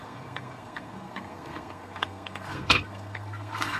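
Light handling clicks and taps of a small circuit board and loose kit resistors being handled, with one sharp click about three seconds in and a brief rustle near the end.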